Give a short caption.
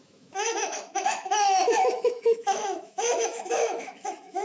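A baby laughing.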